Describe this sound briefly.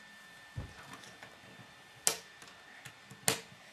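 Plastic K'nex rods and connectors clicking into place and being set down on a wooden tabletop: a handful of sharp clicks at irregular intervals, with small handling rattles between them.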